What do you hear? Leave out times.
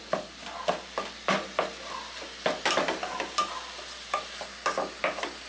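Ground beef and chopped onion sizzling as they brown in a metal pot, with a wooden spoon stirring and scraping through the meat and knocking against the pot in irregular strokes.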